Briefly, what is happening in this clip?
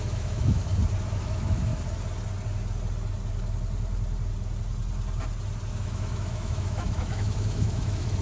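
351 Windsor V8 idling steadily through extractors and a mild steel exhaust.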